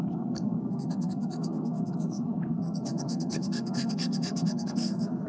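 Pencil scratching on drawing paper in quick, short, evenly repeated strokes while shading a gradient. The strokes come in two long runs with a short break about two seconds in.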